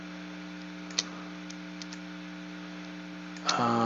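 A steady electrical hum with a few faint computer-mouse clicks, the clearest about a second in. Near the end comes a short wordless voice sound.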